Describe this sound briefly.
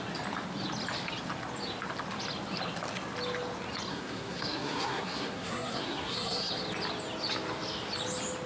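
Red river hogs rooting and snuffling with their snouts through dry straw and dirt: a steady scatter of small crunches and rustles. Small birds chirp high-pitched throughout.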